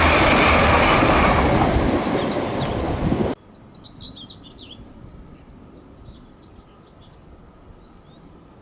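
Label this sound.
diesel train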